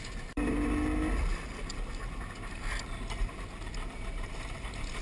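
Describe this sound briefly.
Small outboard motor running at low speed on an aluminium skiff, with splashing and rattling as wire-mesh crawfish traps are pulled and emptied.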